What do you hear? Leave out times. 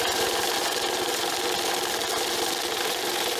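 Cassida 6600 UV/MG bill counter running steadily.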